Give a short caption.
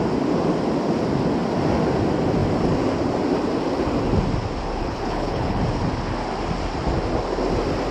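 Fast mountain river rushing over rocks, a steady whitewater noise, with wind buffeting the microphone.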